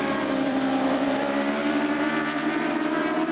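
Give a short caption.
Several superbike racing motorcycles' engines running hard through a corner. The engine note falls as they brake and turn in.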